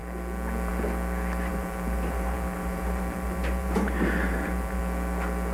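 Steady electrical mains hum with a buzz of evenly spaced overtones.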